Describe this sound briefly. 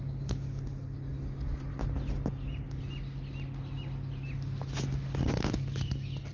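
A cat mewing faintly a few times over a steady low hum.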